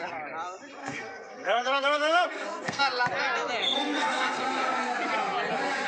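Players and spectators shouting and chattering over one another during a volleyball rally, with one loud rising shout about one and a half seconds in. A few sharp thumps of the ball being struck cut through the voices.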